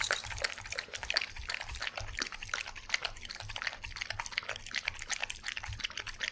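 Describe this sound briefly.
A corgi-sheltie-beagle mix dog eating wet food from a stainless steel bowl, close to the microphone.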